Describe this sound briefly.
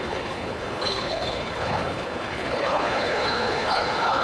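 Gymnasium ambience during a stoppage in a basketball game: a steady murmur of crowd and bench voices, with scattered short sneaker squeaks on the hardwood and a ball bouncing now and then.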